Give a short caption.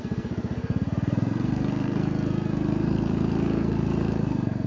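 Small motorcycle engine running under way.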